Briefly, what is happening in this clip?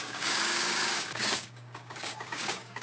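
Industrial sewing machine stitching a leather boot upper in short runs.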